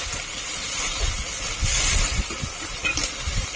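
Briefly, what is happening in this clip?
Spice-rinsing water poured into a hot pan of frying masala, sizzling and hissing in swells, over a low rumble.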